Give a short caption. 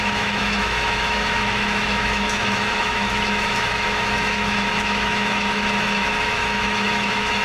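Cincinnati No. 4 milling machine running an 8-inch face mill under power feed, taking a heavy .200-inch-deep cut at 10 inches a minute across a 6-inch steel bar: a steady machine and cutting noise.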